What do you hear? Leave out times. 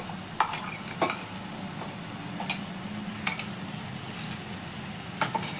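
Ground coconut, green chilli and cumin paste sizzling in hot oil in a nonstick wok, with scattered clicks and pops.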